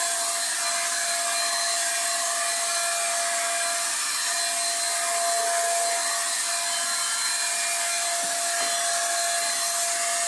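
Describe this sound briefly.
Electric handheld paint sprayer switched on.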